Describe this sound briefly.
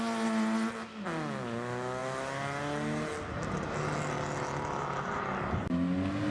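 Modified car's engine revving hard under acceleration.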